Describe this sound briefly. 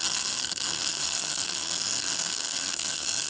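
Wire-feed arc welding on steel brackets: the welding arc gives a steady hiss.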